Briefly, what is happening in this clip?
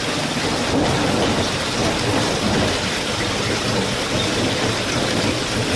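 Steady heavy rain with several low rolls of thunder rumbling in and fading away: a thunderstorm.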